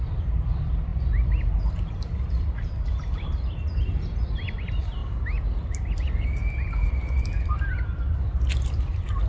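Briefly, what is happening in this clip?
Mute swan cygnets giving scattered short, high peeps while they dabble and sip at the water's surface, with small splashes and drips, over a steady low rumble.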